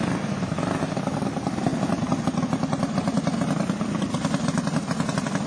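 Go-kart engines running. From about one and a half seconds in, the sound settles into a rapid, even pulsing.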